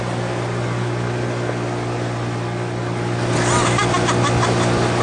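Motorboat engine running with a steady low drone. From about three and a half seconds in, a quick run of clicks and then high squeaky calls that rise and fall join it, growing louder near the end.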